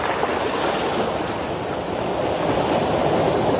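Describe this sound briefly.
Surf on a beach.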